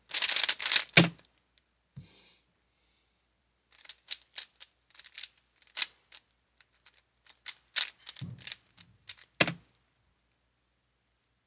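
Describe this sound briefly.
A 3x3 speed cube being turned fast by hand: its plastic layers clack in rapid runs of clicks, in bursts separated by short pauses.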